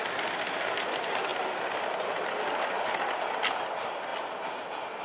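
LGB G-scale model train running on its track: a steady rolling hum from the motor and wheels with light clickety-clack over the rail joints, and one brief sharp click about three and a half seconds in.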